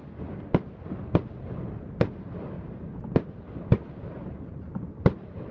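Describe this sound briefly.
Aerial fireworks shells bursting.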